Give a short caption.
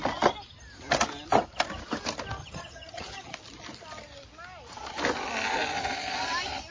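Radio-controlled rock crawler's small electric motor whining as it climbs, with indistinct voices in the background.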